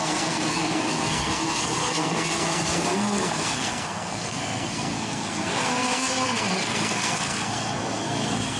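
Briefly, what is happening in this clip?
Twin Fightercat 3126 1600kv brushless outrunner motors of an RC catamaran speed boat whining at speed, with the hiss of spray from the hull as it circles on the water.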